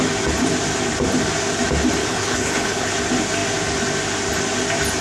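Beko front-loading washing machine tumbling a wet load of sandals and dog toys: steady drum and motor hum with water sloshing, and a few soft knocks in the first two seconds as items drop inside the drum.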